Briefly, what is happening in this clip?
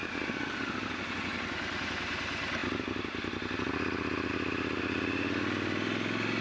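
Triumph Scrambler 1200 XC's parallel-twin engine running under way, rising in pitch as it accelerates and dropping back at each gear change, several times over.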